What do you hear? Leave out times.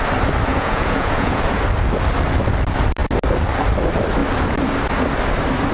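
Steady rain with wind rumbling on the microphone: a dense, even hiss over a low rumble. The sound cuts out for an instant a few times.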